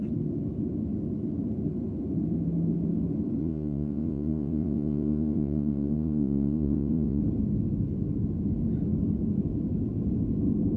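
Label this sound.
jet engine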